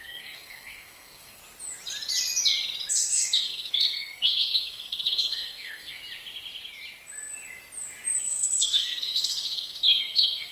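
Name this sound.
songbird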